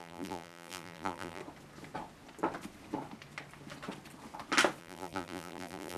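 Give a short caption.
Puppies scrabbling and play-biting on newspaper bedding: rustling paper and scattered light clicks and knocks.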